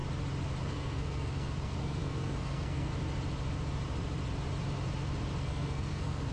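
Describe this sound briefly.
Helicopter in flight: a steady, loud drone of engine and rotor, a strong low hum under a broad hiss.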